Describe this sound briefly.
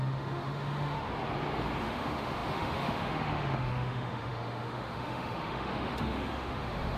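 Clyde-built EMD diesel locomotives X31, B76 and B80 running as they approach at the head of a freight train: a steady rumble with an engine hum that shifts slightly in pitch.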